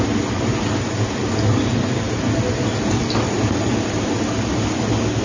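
Cabbage pakodi batter deep-frying in a kadai of hot oil: a steady sizzling hiss from the foaming oil as handfuls of batter are dropped in. The froth shows the pakodis are still giving off water and not yet fried through.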